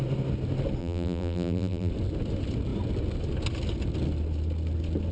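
Rally car's engine and drivetrain heard from inside the stripped, caged cabin while driving a stage flat out, with dense road and gravel noise. The engine note drops to a lower, steadier tone about two-thirds of the way through, and a few sharp ticks come about three and a half seconds in.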